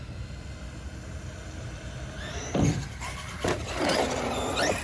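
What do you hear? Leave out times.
Electric RC monster truck (Traxxas Revo 2.0) driving on asphalt: its motor whine rises and falls with the throttle, with tyre squeal as it turns.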